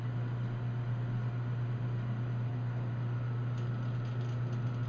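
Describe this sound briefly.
Metal lathe running with a steady low motor hum during a facing pass on a piece of Delrin.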